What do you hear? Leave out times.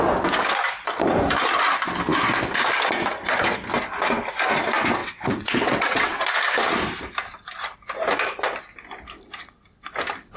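Small cordless electric screwdriver whirring in several short runs as it backs out Torx screws from a plastic headlight housing.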